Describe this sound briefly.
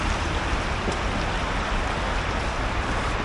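River water flowing steadily over a shallow rocky bed, an even rushing sound with a low rumble underneath.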